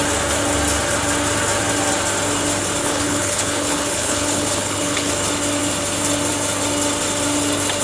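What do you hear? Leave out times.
Automatic CNC horizontal band saw running under power with its bow feeding down.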